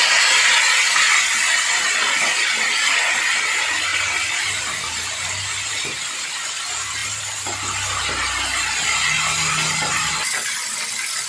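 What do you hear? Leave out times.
Pre-cooked chicken pieces deep-frying in hot oil in an aluminium wok.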